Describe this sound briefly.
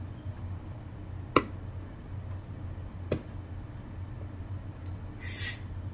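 Fingertip taps on a tablet touchscreen.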